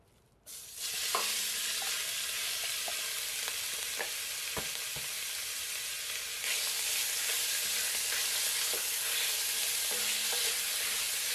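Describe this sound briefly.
Ground beef hitting hot oil in a pot, sizzling loudly at once.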